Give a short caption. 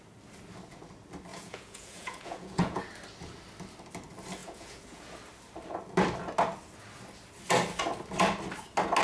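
Plastic parts of a Click and Grow Smart Garden 9 being handled and fitted together.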